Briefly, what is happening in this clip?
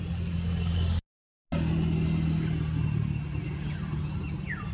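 A steady low engine hum, like a vehicle running nearby, under a constant high-pitched whine.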